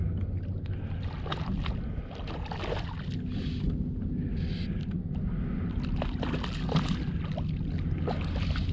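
Water lapping and splashing against a plastic kayak hull, over a steady low rumble. A few short splashes come around the middle, likely from the hooked fish being fought at the side.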